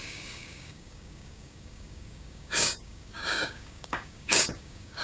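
A woman crying without words: one long breath at the start, then after a pause a run of about five sharp, gasping breaths and sniffs in quick succession.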